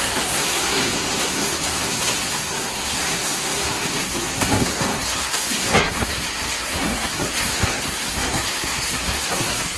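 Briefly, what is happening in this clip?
Ryko Select-A-Wash rollover car wash in its brush cycle: water spraying and red cloth wraparound brushes spinning and slapping against a pickup truck's body.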